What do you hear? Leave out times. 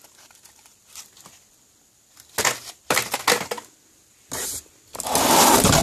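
Fireworks packaging being handled in a cardboard box: plastic bags and foil wrapping crinkling and rustling, with scattered knocks of boxes being moved and set down.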